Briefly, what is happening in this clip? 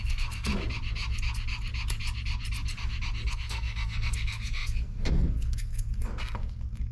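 Pomeranian panting rapidly and steadily over a steady low hum.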